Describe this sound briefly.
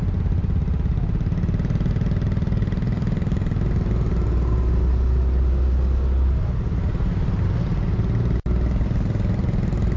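Yamaha Aerox scooter riding along a street, its engine and road noise heard from a bike-mounted camera as a steady low rumble that swells and eases several times.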